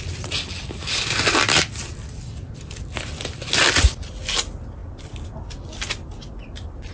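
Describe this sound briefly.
Fresh green corn husks being torn off the ears by hand: a series of short ripping and crinkling sounds, some loud, with quieter rustling of husk and silk between them.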